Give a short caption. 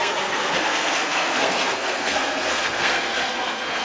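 Airbus A220's Pratt & Whitney geared turbofan engines at takeoff thrust as the jet climbs out past, a loud steady jet noise with a hiss and several whining tones that slowly fall in pitch.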